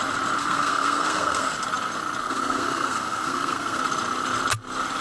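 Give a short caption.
A Jawa 250/353's single-cylinder two-stroke engine running on the move, heard through a helmet-mounted camera, its pitch rising and falling with the throttle.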